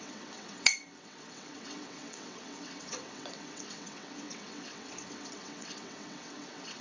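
A metal spoon stirring flour and liquid in a mixing bowl for dough, with faint scraping ticks and one sharp ringing clink of the spoon about half a second in. A steady low hum runs underneath.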